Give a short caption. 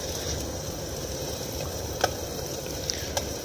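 Wood pellets burning in a small tin-can wood-gas stove.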